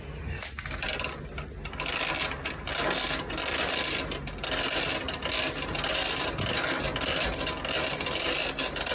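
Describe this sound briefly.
A cloth rubbing and wiping over a semi-trailer's metal running gear, with light metallic clinks, over a steady low rumble.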